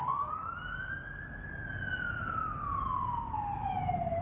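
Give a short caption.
Emergency-vehicle siren on a fire rescue battalion chief's Ford Super Duty pickup.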